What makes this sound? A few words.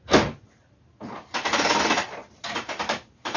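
cord handling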